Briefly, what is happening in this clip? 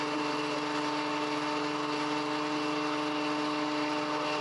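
Hot-air popcorn maker's blower fan running steadily, a hum over a rush of air, swirling the kernels while they heat and before any have begun to pop.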